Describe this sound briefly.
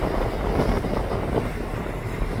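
Wind buffeting the microphone on the open deck of a ferry under way, over a steady low rumble from the ship.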